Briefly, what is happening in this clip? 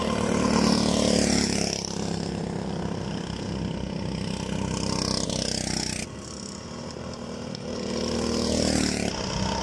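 Go-kart engines passing close by, their pitch rising on the approach and dropping away after each pass.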